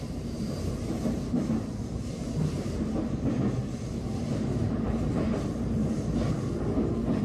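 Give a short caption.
JR East EV-E301 battery-electric train running, heard from inside the car: a steady rumble of the wheels on the rails.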